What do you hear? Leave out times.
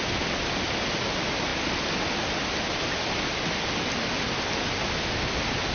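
Steady rain falling: an even hiss of rain with a few faint drop ticks.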